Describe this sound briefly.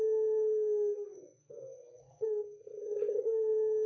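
Ringneck dove (puter) cooing loudly over and over: about eight long drawn-out coos, each ending in a falling note, with short pauses between them.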